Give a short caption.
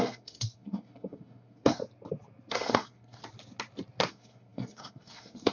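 Clear plastic shrink wrap being torn and peeled off a cardboard trading-card box: scattered crinkles and crackles.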